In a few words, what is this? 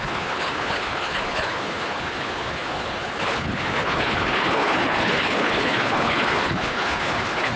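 surf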